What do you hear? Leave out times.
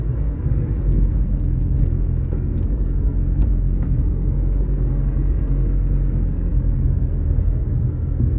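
Land Rover engine and drivetrain heard from inside the cabin, crawling in low-range gearing over soft marsh ground: a low steady rumble.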